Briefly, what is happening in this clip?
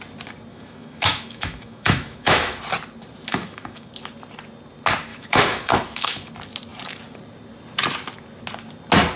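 A kitchen knife cutting through cooked king crab leg shells and knocking down on a wooden cutting board: irregular sharp cracks and knocks, some in quick pairs or short clusters, with pauses between.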